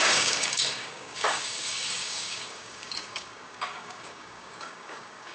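A small CRT television's picture tube bursting, struck by an air-cannon slug: the crash of breaking glass and casing dies away over about a second and a half. A couple more pieces drop about one and almost one and a half seconds in, then scattered small ticks of settling fragments.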